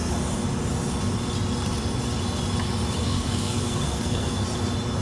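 A micromouse robot speeding through the maze on its high-speed run, its motors giving a faint high whine that shifts slightly in pitch as it accelerates and brakes.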